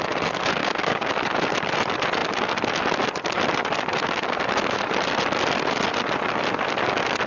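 Action-camera recording from a moving motorcycle on a wet road: a steady rush of wind and road noise with dense crackling throughout.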